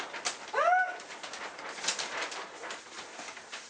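Paper wrapping and heavy photo prints rustling and crinkling as they are handled. About a second in there is a short, voiced "ooh" that rises and falls.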